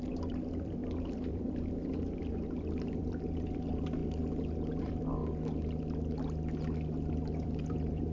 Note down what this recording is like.
GRENOUILLE BATEAU DE PÊCHEUR AU LOINTAIN ET LAC, SD MixPre6II, couple MS 4041/MKH30 dans Cinela PIA2